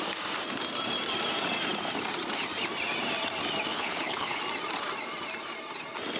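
Electric kids' ride-on tractor driving along with its motor and gears whining at a wavering high pitch, plastic wheels crunching over gravel and a towed wooden trailer rattling behind.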